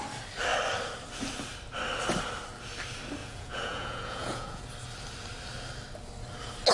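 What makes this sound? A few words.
woman crying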